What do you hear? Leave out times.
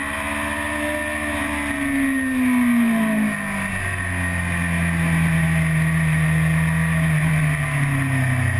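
BMW S1000RR's inline-four engine running at track speed.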